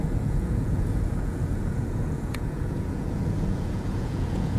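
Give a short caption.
Steady low rumble of car engine and tyre noise heard inside a moving car's cabin, with a few short clicks.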